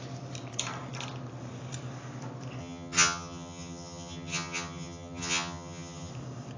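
Scattered light knocks and clicks, the sharpest about three seconds in, over a steady low hum.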